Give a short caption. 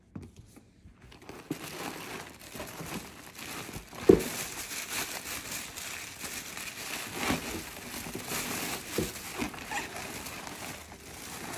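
Packaging being handled during an unboxing: a sticker seal tearing off a cardboard box and paper rustling.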